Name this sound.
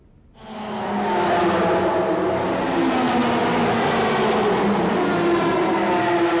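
race car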